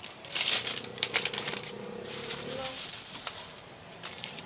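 Metal tongs clicking and a plastic bag rustling as fried snacks are picked up and bagged. A steady hum runs underneath for about two seconds.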